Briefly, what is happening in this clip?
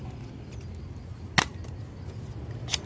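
Sharp plastic clicks from a toy foam-dart blaster being handled: about seven separate snaps, irregularly spaced, over a quiet background.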